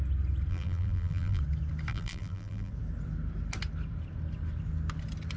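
Utility knife working at the insulation of a car battery cable: a few light ticks and two sharp clicks, about two and three and a half seconds in, over a low steady rumble.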